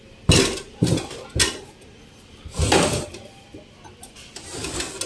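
Knocks and clunks on the metal case of an Ashley HMD48 power amplifier as it is handled: a sharp knock under half a second in, two lighter ones just after, a longer clatter about two and a half seconds in and a few small taps near the end.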